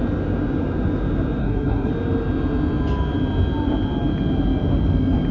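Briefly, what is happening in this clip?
Alstom Citadis tram running, heard from inside at the front: a steady low rumble from the wheels on the rails.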